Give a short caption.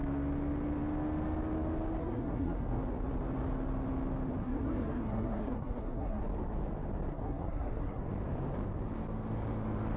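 KTM Duke 390's single-cylinder engine running at road speed under heavy wind noise.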